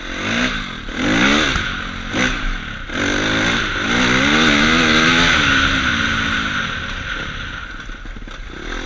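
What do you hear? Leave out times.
A 250 cc KTM enduro motorcycle's engine, heard from the rider's seat, revving up and dropping back again and again as it accelerates through the gears.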